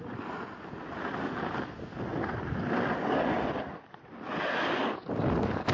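Wind rushing and buffeting over a phone's microphone during a ride down a snowy slope, surging and easing in gusts. Near the end comes a quick run of sharp clicks and knocks as the phone is jostled.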